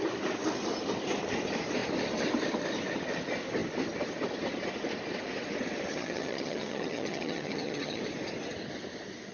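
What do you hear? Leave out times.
Passenger train coaches rolling past at speed, their steel wheels clattering in quick clicks over the rail joints.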